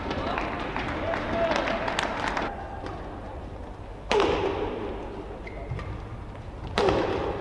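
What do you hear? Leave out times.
Badminton doubles rallies: sharp, irregularly spaced racket strikes on the shuttlecock and footwork thuds, with shoes squeaking on the court and voices now and then.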